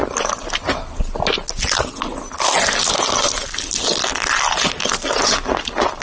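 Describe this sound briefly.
Biting into and chewing a torched marshmallow on a stick, its browned, caramelised crust crackling in many small crisp clicks.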